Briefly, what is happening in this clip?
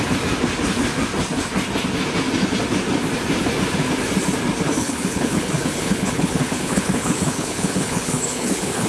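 Passenger train hauled by an EP2K electric locomotive running past, wheels clattering steadily over the rail joints.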